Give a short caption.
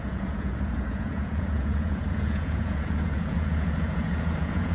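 Norfolk Southern freight train led by a GE Dash 9-40CW diesel-electric locomotive approaching under power: a deep diesel drone that grows steadily louder as it nears.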